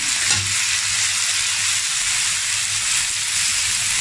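Clams stir-frying in hot oil in a steel wok: a steady sizzling hiss, with a metal spatula scraping and turning the shells.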